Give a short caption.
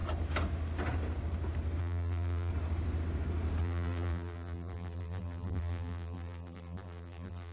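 Diesel engine of heavy earthmoving machinery running under varying load, its low drone rising and falling several times, with scattered sharp knocks and clanks.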